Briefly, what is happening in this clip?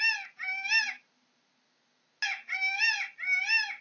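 Peacock (Indian peafowl) calling.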